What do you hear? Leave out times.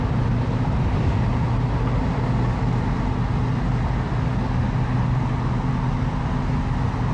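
Diesel engine of a working excavator running steadily.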